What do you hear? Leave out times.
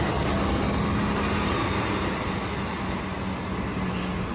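City transit buses running in traffic, with a steady low engine hum throughout.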